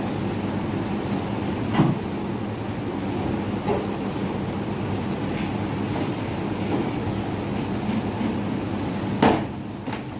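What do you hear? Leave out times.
Steady low kitchen hum with occasional knocks and clatters of roti canai dough and steel utensils on a steel worktop.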